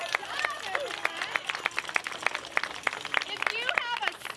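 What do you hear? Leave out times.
Excited crowd voices, high children's calls among them, over a scattered, irregular clatter of sharp clicks from hand-held wooden clappers.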